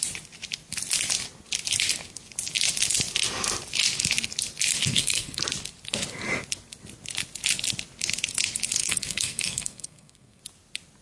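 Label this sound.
plastic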